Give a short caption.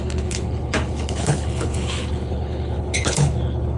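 Foam padding and packing tape being pulled and peeled off an e-bike's frame and fork: rustling and scraping with scattered clicks and knocks, over a steady low hum.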